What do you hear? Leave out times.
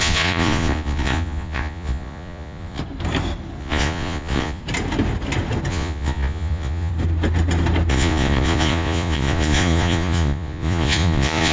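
Metal clicks and taps of a screwdriver and lock parts inside a car door as a replacement door lock is worked into place.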